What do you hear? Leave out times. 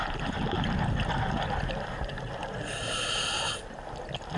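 Scuba regulator breathing heard underwater through the camera.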